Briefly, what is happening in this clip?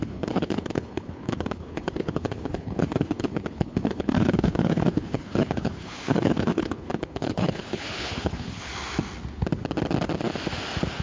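Aerial fireworks going off without a break: many shells bursting at once in dense, rapid bangs and crackling.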